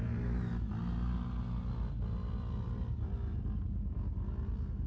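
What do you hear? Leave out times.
ATV engine running and revving.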